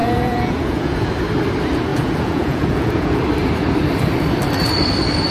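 Bird-feed vending machine's dispensing mechanism running steadily as it delivers a paid portion of feed into its chute, with a thin high whine joining about four and a half seconds in.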